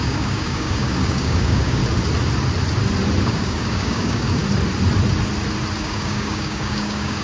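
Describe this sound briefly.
Steady rain falling on trees and wet ground, with low thunder rumbling in several long swells.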